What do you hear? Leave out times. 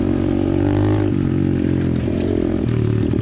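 Apollo RFZ 125cc pit bike's single-cylinder four-stroke engine running under way, its pitch rising and falling over and over as the rider works the throttle and shifts gears.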